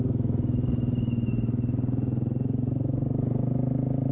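Yamaha R15 motorcycle's single-cylinder engine running steadily.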